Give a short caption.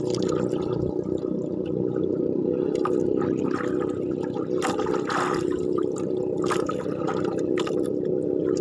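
Sea water sloshing and splashing against a small wooden outrigger fishing boat.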